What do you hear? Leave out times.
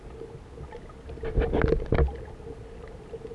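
Underwater sound on a snorkeler's camera.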